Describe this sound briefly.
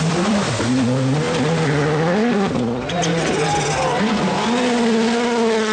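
Several rally cars driven flat out one after another, with engines revving hard and the pitch climbing and dropping sharply through gear changes and lifts off the throttle. Tyre noise on gravel and tarmac runs underneath.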